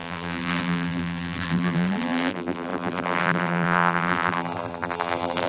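Hill-climb race car engines at high revs. The pitch drops as the car brakes and shifts down, then climbs again under acceleration. About two and a half seconds in, a cut brings in another car running at steadier revs.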